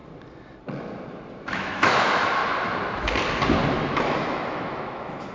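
Hard handball thudding against the floor and walls of an enclosed court: a handful of sharp knocks, roughly a second apart, each ringing on in the court's long echo.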